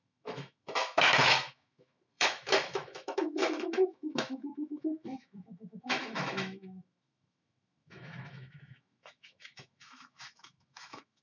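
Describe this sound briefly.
Hockey card packs and a metal box tin being handled on a glass counter: a long run of irregular taps, clicks and knocks.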